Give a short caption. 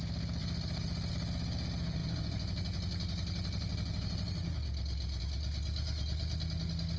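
Jeep CJ engine running under load as it crawls up a rock ledge, revs stepping up and dropping back several times.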